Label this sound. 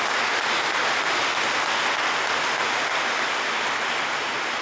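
applause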